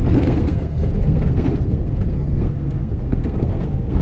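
Vehicle engine running and the cab rumbling as it drives over a bumpy, rutted dirt track, with scattered small knocks, heard from inside the cab.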